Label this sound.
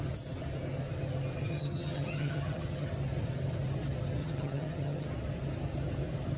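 engine hum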